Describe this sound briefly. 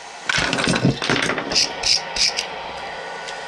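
Small parts and hand tools being handled on a workbench: a run of clicks and scrapes.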